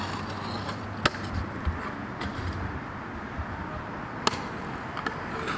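Pro scooter wheels rolling on concrete and the scooter grinding along a concrete skatepark ledge, a steady rumble broken by a few sharp clacks of the scooter striking the concrete.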